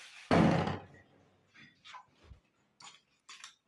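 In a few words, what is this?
door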